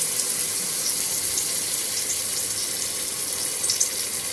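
Steady sizzling hiss of chicken and chickpeas cooking in the pot, with water being poured into the hot pot near the end and a few faint crackles.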